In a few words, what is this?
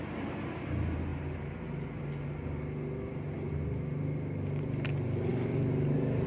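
vehicle engine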